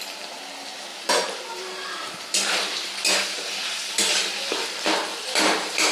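Metal spatula scraping and knocking against a metal kadai while stirring spiced potato chunks, over a faint frying sizzle. The strokes start about a second in and come irregularly, about once a second.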